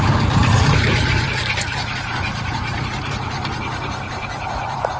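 Small outboard motor on an aluminium tinny idling with a low steady hum that fades after about a second and a half, then one short click near the end.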